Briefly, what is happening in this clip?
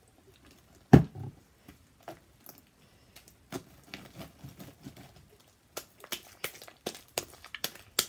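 Sticky slime, made stickier with added Dial soap, being squeezed, pulled and stretched by hand, giving scattered wet clicks and pops.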